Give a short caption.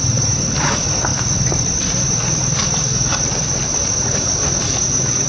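Steady, unbroken high-pitched drone of insects, with scattered faint ticks and rustles.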